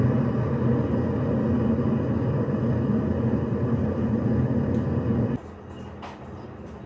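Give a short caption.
Water boiling in a glass electric kettle, a steady rumble.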